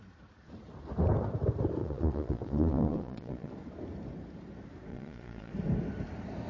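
Thunder: a crackling rumble that builds about half a second in, is loudest for the next two seconds and then fades, followed by a second, weaker rumble about five and a half seconds in.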